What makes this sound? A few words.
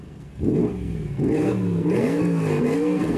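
car exhaust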